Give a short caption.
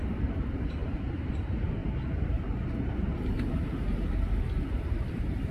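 Steady low rumble of airport noise, with a taxiing twin-engine cargo jet's engines running at low power far off and no single event standing out.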